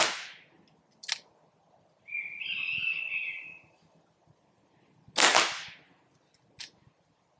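Dan Wesson 715 2.5-inch CO2 pellet revolver firing twice, about five seconds apart, each shot a sharp pop followed a little over a second later by a short click. A drawn-out high call sounds between the two shots.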